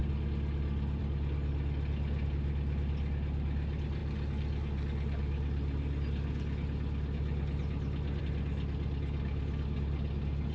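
Narrowboat's engine running steadily at low cruising speed, a constant low drone.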